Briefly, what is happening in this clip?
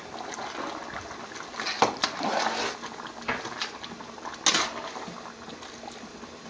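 A metal ladle stirring a large stockpot of simmering onion and tomato gravy: wet sloshing and squelching.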